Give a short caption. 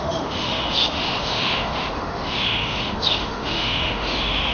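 Common starling nestling close to fledging, begging for food from the nest box.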